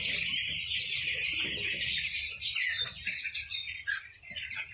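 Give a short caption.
A large flock of young chicks peeping continuously, a dense, high chorus of overlapping cheeps.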